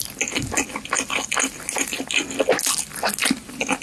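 Close-miked eating sounds: a person biting and chewing fried fast food, with irregular crisp crunches and mouth clicks, the loudest about three seconds in.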